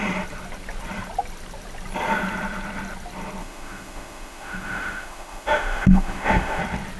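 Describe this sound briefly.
Underwater sound through an action camera's waterproof housing: faint water noise with scattered small clicks.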